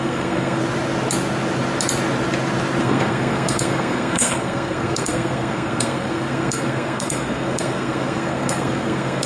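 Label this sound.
computer mouse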